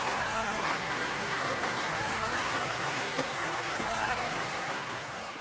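Opera audience applauding after the duet, an even clatter of clapping on a 1955 live recording transferred from LP. The applause fades out near the end.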